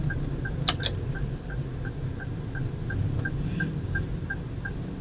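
Car's turn-signal indicator ticking steadily, about three ticks a second, over a low rumble of road and engine noise in the cabin, with two sharp clicks about a second in.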